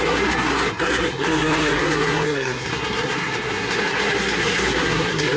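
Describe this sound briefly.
Racing powerboat engines running at high revs as the boats pass, the pitch sliding up and down.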